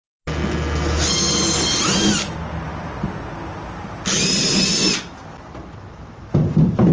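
Cordless drill running in two short bursts of about a second each, drilling pilot holes through the boat's wooden bottom, its whine wavering in pitch as the bit cuts. A few knocks follow near the end.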